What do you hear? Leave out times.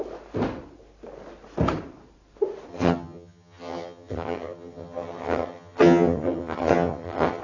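Karate gi sleeves and trousers snapping and bare feet stamping and sliding on a wooden floor during a kata.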